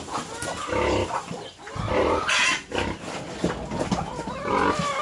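Several large pigs grunting in a string of short, rough calls.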